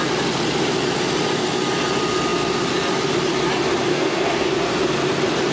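Boeing B-17's Wright Cyclone nine-cylinder radial engines running on the ground with propellers turning, loud and steady.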